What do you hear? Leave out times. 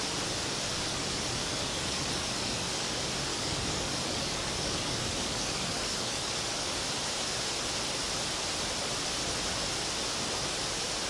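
Heavy rain pouring down in a steady, dense hiss.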